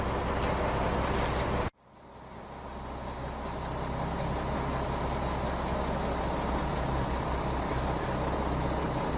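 Steady engine and road noise of a moving vehicle, a low hum under a broad rush. It cuts off abruptly about two seconds in and fades back up over the next couple of seconds to the same steady running.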